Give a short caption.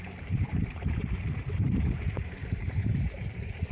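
Water pouring from a spout into a small garden fish pond: a steady trickle and splash.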